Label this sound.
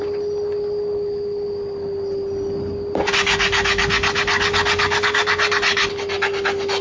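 leather rubbing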